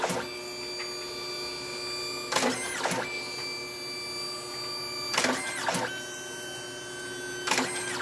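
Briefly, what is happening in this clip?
DNP DS-RX1 dye-sublimation photo printer printing, with a steady hum.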